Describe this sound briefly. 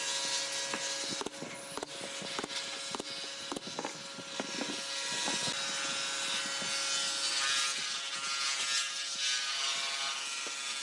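A power tool running while cutting wood: a steady motor tone under an irregular rasping and clicking of the cut.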